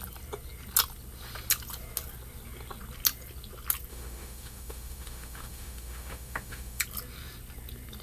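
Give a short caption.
Close-miked chewing of pan-fried dumplings.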